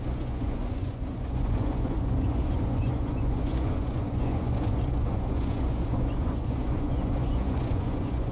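Car interior driving noise picked up by a G1W dashcam's built-in microphone: a steady low road and engine rumble under a hiss, with a few faint crackles. The hiss and crackling are the known audio fault of this dashcam's recordings.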